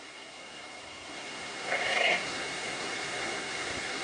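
Water flowing over rock in a shallow stream below a waterfall: a steady rushing noise that grows louder a little before halfway through. A brief high pitched sound comes near the middle.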